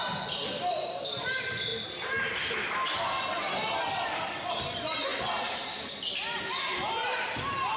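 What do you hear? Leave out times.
Basketball game in a gym: indistinct voices of players and spectators calling out over one another, with a basketball bouncing on the hardwood floor, all echoing in the large hall.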